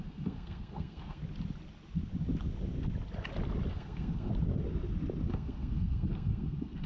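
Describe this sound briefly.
Kayak moving on a calm river: irregular water splashes and knocks against the plastic hull, with gusts of wind rumbling on the microphone.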